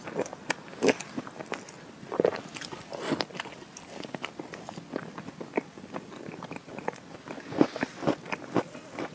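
Close-miked eating of chocolate Oreo cream cake: soft biting and chewing with wet mouth clicks and lip smacks at an irregular pace, a few louder ones about a second and a half, two and a half and eight seconds in.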